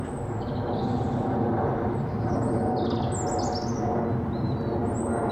This lovely bit of land by the river will be turned into the East Reading Mass Rapid Transit (MRT) scheme. Sony M10 Rode VideoMicProX